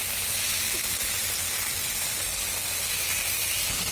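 Meat sizzling steadily on a hot flat-top griddle.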